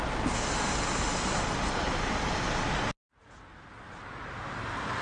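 Steady road traffic noise on a busy city street. A little over halfway through, the sound cuts out abruptly, then fades back in over a couple of seconds.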